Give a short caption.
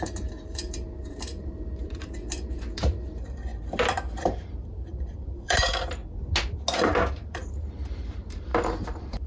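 Thin sheet-metal parts of an old oil hurricane lantern clinking, tapping and rattling as it is taken apart by hand and with pliers: a run of light metallic clicks.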